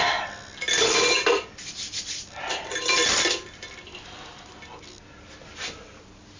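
An iron weight plate with a hub-lift pin clanks onto the rubber floor, then rattles and clinks twice more about a half and two and a half seconds in as the pin and plate are handled for a hub lift. A couple of faint ticks follow.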